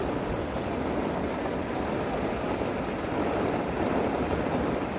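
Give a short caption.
Heavy rain pouring steadily in strong wind.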